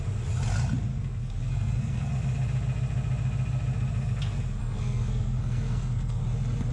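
Jeep rock crawler's engine running at low revs, briefly louder just under a second in, with a faint knock about halfway.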